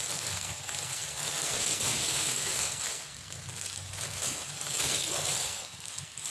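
Clear plastic wrapping rustling and crinkling as a backpack is pulled out of its bag, a run of irregular crackles that grows quieter near the end.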